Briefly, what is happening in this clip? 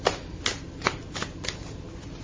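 A tarot deck being shuffled by hand: a run of sharp card snaps and flicks.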